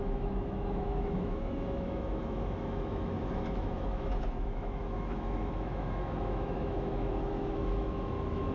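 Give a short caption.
Excavation machine's engine running under load, with a hydraulic whine that wavers in pitch.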